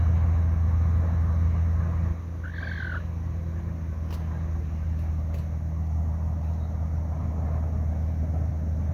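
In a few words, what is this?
hum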